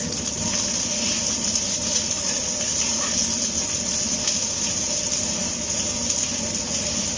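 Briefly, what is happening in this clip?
Chopped green vegetables sizzling steadily as they fry in a nonstick frying pan.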